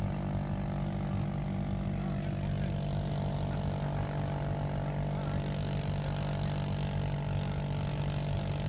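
Snowmobile engine running steadily at an even pitch while towing an inflatable raft full of skiers, with a hiss over it that grows louder from about three seconds in.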